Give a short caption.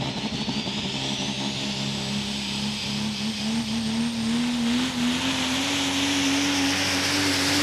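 Turbocharged diesel engine of a '97 Dodge pickup pulling truck at full throttle under sled load. The engine note climbs and the turbo whistle rises high and holds while the sound builds.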